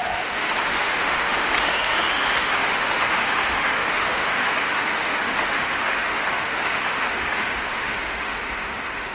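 Audience applauding in a concert hall, starting abruptly and dying away near the end.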